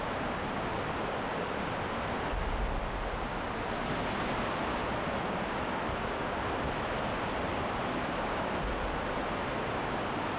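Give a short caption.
Steady rush of running water along a water slide, with no breaks or separate impacts.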